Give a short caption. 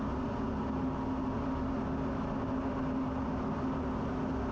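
Steady jet engine and air noise inside an F-16 fighter's cockpit, with a constant hum running through it.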